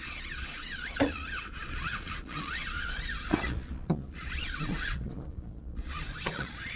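Spinning reel being cranked to bring in a hooked pike, a high wavering tone that comes and goes with the winding, over a steady low rumble and a few short knocks.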